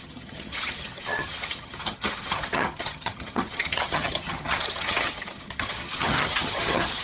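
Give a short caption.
Plastic shipping mailer crinkling and rustling as it is cut open and a cardboard box is worked out of it.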